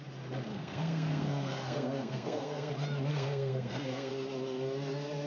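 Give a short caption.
Two-litre four-cylinder engine of a Dallara F301 Formula 3 single-seater at full race revs, its pitch repeatedly climbing and dipping as it accelerates and lifts. It is heard in several passes spliced together.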